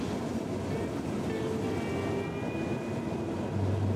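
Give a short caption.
Canadian Pacific freight train passing on a curve.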